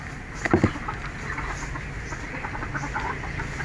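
A metal hand tool knocks sharply twice in quick succession about a second in, then faint light ticks and clicks of handling follow.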